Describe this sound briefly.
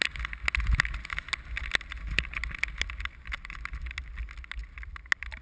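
Skis running over snow with a continuous scraping hiss and many small clicks, over a low rumble of wind buffeting the helmet- or body-mounted camera's microphone.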